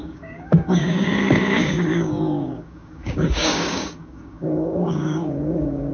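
Kittens play-fighting: long, low, drawn-out yowling growls, three in a row, with a short hiss about three and a half seconds in. A sharp knock just over half a second in is the loudest moment.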